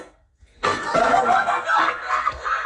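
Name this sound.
laughter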